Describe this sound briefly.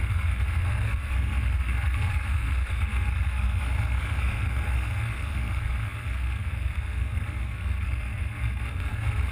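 Motorcycle riding at road speed, heard from a camera mounted on the bike.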